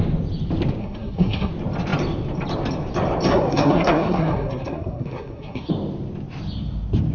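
Footsteps and irregular knocks on the steel floor of a raised dump truck bed, with clanks of tools and gear being handled.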